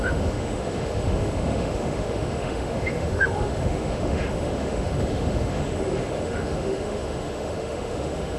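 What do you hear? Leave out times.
Bush ambience: a steady low rushing noise.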